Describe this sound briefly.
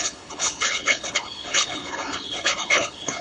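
Felt-tip marker writing on paper: faint, quick, irregular scratching strokes.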